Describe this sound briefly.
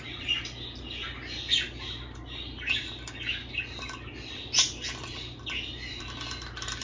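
Goffin's cockatoo giving short chirps and squawks, with many sharp clicks and taps as it picks with its beak at the pull tabs of aluminium soda cans, over a low steady hum.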